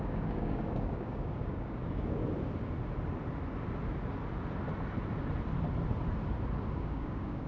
普忠路, Zhongli Dist., Taoyuan City - Next to the tracks
Next to the tracks, wind, Traffic sound, The train runs through, Zoom H2n MS+XY